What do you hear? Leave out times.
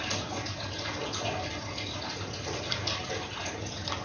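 Soft scattered clicks of someone eating from a plastic cup with a plastic spoon (chewing and the spoon against the cup), over a faint steady hiss and a low hum.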